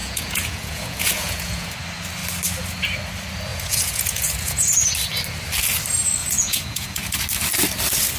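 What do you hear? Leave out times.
Dry leaf litter and twigs crackling and snapping as they are stepped on and handled, in many irregular sharp clicks, with a low rumble underneath.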